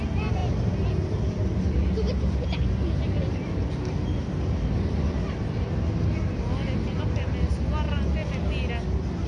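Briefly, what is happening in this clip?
Outdoor fairground crowd: scattered background voices of passers-by over a steady low rumble.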